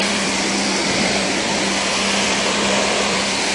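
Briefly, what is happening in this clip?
Pressure washer running steadily, its high-pressure jet hissing against outdoor paving over a constant hum.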